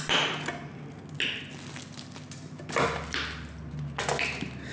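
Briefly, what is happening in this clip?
Crispy deep-fried chicken wing being bitten and chewed close to the microphone.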